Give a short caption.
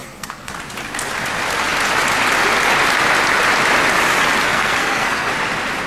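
Concert-hall audience applauding briefly after a loud orchestral ending.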